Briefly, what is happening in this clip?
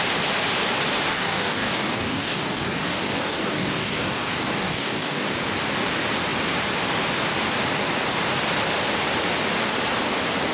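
Waterfall and whitewater rapids rushing, loud and steady.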